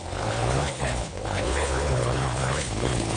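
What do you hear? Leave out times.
Trail motorcycle engine revving hard under load as it climbs a steep dirt slope, its pitch rising and falling over and over as the throttle is worked.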